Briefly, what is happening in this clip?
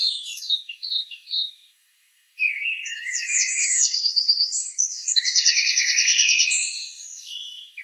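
Small songbirds singing: phrases of high chirps and quick trills, with short gaps between phrases.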